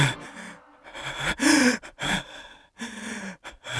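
A person gasping and breathing heavily in short, ragged breaths, some of them voiced, about two a second with brief silences between.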